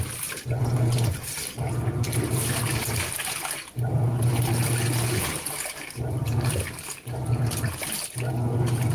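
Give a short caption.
Panasonic 16 kg top-load washing machine agitating a load of jeans in soapy water during the wash.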